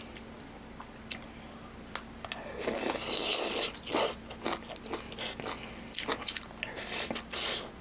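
Close-miked eating sounds: a person biting and chewing a mouthful of rice and side dishes, in short bursts of mouth noise. The bursts start about two and a half seconds in and are loudest near the end.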